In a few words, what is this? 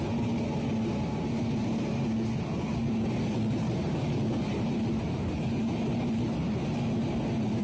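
passing train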